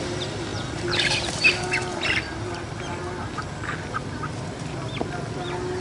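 Birds calling, likely farmyard fowl: a short burst of sharp calls about half a second in, then scattered brief chirps over a low steady hum.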